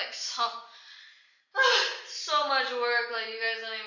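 A woman's voice with no clear words: a short vocal sound, a sharp breath about two seconds in, then long drawn-out vocalising.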